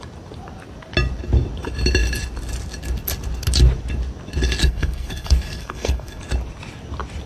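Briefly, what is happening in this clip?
A ceramic plate clinking and scraping on a table as a hand handles food on it.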